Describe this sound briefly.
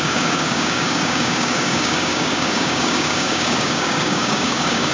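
Boat engine running steadily as the boat moves along the river, with a faint steady hum over the noise of its running.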